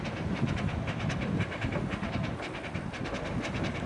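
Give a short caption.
Head Wrightson vertical-boiler geared tank locomotive running slowly along the track, its wheels knocking now and then over rail joints and points, growing louder as it comes closer.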